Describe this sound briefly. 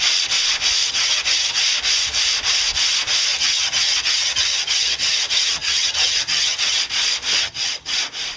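Hand sanding of a cured fiberglass boat hull: sandpaper on a sanding block rasping in rapid back-and-forth strokes.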